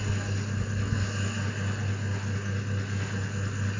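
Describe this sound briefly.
Hands rubbing and pressing on a man's scalp and hair in a head massage, a soft rhythmic rustle under a steady low hum.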